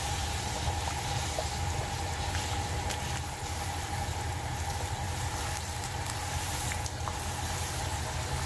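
A pot of salted water at a rolling boil with linguine in it: a steady bubbling rush over a low rumble, with a few faint clicks.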